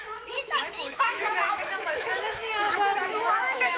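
Chatter of several young women talking over one another, loud and close.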